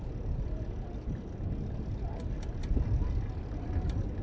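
Fixed-gear bicycle ridden over brick paving: steady low rumble of tyres on the pavers and wind buffeting the microphone, swelling about three seconds in, with a few sharp clicks.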